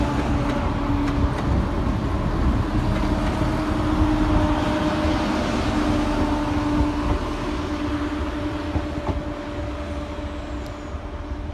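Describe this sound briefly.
Diesel multiple unit running past on the far tracks.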